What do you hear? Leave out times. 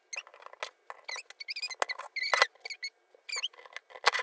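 Plastic Lego bricks clicking and knocking as they are handled and pressed together, among many short, high squeaky chirps that repeat throughout.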